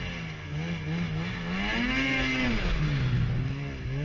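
Snowmobile engine running under the rider's throttle in deep snow, its pitch wavering up and down. About one and a half seconds in it revs up louder and higher, then eases back.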